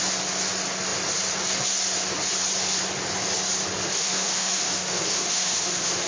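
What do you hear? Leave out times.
Steady rush of wind on the microphone and water noise from an RS 800 sailing dinghy under way, with a faint low hum beneath.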